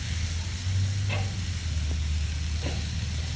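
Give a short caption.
Oxtails sizzling on a grill grate over hot charcoal, a steady hiss with a few sharp pops, over a low steady rumble.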